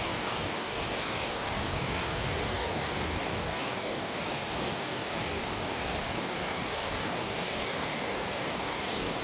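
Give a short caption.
Silt-laden floodwater of a swollen river rushing past in a steady, unbroken wash of noise.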